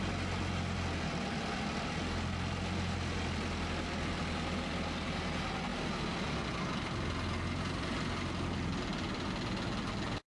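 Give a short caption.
Small wooden river ferry's engine running steadily under way, a low hum over a steady wash of noise.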